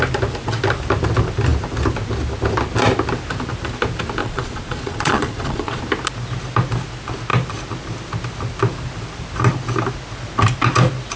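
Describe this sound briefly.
Irregular small clicks, ticks and knocks of a screwdriver working Pozidriv screws out of a Dyson V10 vacuum's plastic housing.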